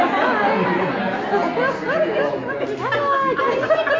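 Several people talking at once: overlapping, indistinct chatter of a small group in a room.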